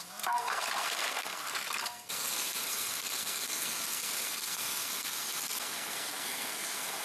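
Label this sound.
frying food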